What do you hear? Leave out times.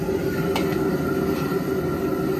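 High-pressure gas wok burner running loud and steady under a wok, with a faint whistle in it that comes and goes. A metal ladle clinks against the wok a few times.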